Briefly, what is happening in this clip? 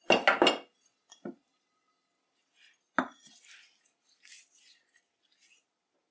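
Roti dough being cut and rolled out on a wooden board: scattered knocks and taps.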